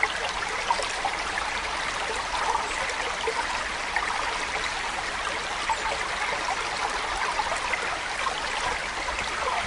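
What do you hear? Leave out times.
Steady running water like a babbling stream, a continuous rushing with small trickling flickers and no breaks.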